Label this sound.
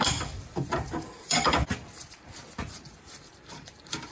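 wrench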